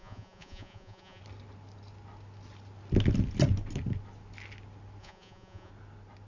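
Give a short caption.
Small metal clicks and jingles of split rings and a clasp being handled, over a steady low hum.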